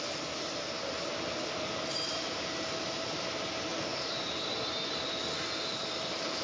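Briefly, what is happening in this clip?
Milling machine running, its spiral end mill side-cutting a flat of a hexagon on a round fitting.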